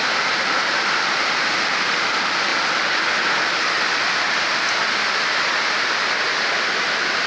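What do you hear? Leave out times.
Heavy rain falling steadily: a loud, even hiss that holds without a break.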